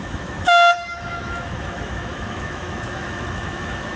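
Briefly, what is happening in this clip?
A freight train hauled by two FS E.412 electric locomotives runs past with a steady rumble of wheels on the rails.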